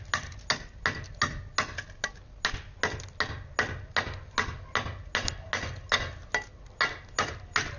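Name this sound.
trowel on brick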